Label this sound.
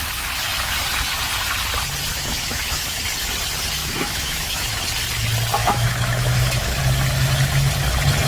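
frying fish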